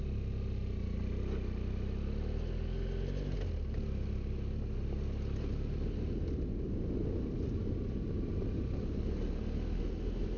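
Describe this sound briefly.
An adventure motorcycle's engine runs steadily under way as a continuous low drone.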